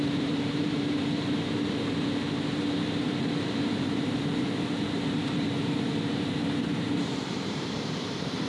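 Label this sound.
machinery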